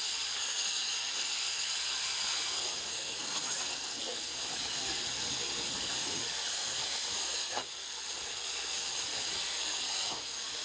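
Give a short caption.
Sandblasting: the abrasive blast nozzle gives a loud, steady hiss.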